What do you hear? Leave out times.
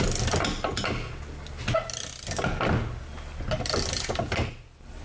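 Ratcheting torque wrench turning the forcing screw of a manual AC hose crimper down to crimp a fitting onto the hose.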